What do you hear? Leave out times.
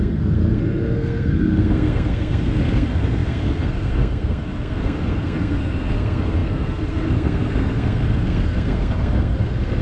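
Motorcycle riding at road speed: a steady rush of wind on the microphone over the engine's drone, whose pitch rises and falls now and then with speed.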